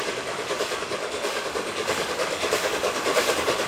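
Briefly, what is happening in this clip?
Train approaching, growing steadily louder, with a rapid regular beat that becomes more distinct as it comes near.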